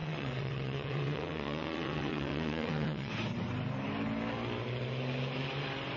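Loaded semi-truck's diesel engine accelerating hard from a launch. Its pitch climbs, drops abruptly at a gear shift a little past two and a half seconds in, then climbs again.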